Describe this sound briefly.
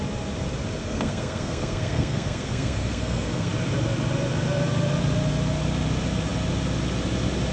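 Onboard motorcycle engine running at a steady cruise over wind and wet-road tyre hiss.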